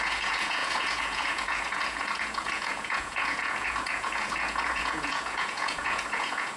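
Studio audience applauding steadily, a dense crackle of many hands clapping, heard through a television's speaker.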